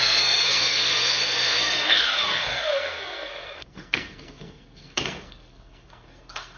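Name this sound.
rubber mallet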